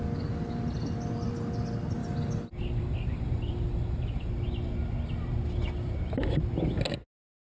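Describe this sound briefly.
Outdoor background noise with faint, scattered bird chirps.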